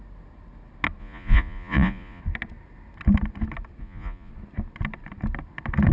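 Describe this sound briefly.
Irregular clicks and knocks from a camera mount and the harness straps and carabiners of a tandem paraglider rattling in flight.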